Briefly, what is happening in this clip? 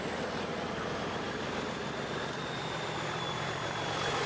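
Diesel locomotive engine running under load, with a high whine that rises slowly in pitch.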